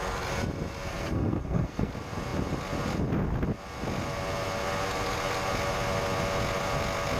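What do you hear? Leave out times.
Small two-stroke moped engine running steadily under way.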